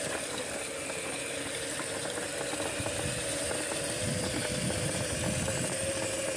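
Electric mini bike motor whining at one steady pitch while riding over rough grass, with rattling and rumbling from the ride. The pitch creeps up slightly near the end.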